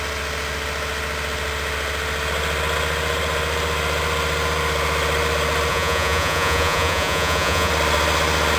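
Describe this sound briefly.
SAME Laser 100 tractor's diesel engine working under load while pulling a disc plough, growing steadily louder as it approaches.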